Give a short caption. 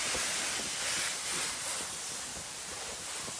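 High-pressure wand at a self-service car wash spraying thick foam onto a car's body: a loud, continuous hissing spray.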